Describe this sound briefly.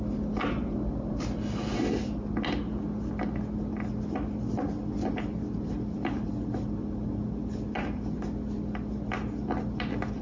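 Hands with long acrylic nails handling a tarot deck: scattered, irregular clicks and taps with a couple of soft rustles.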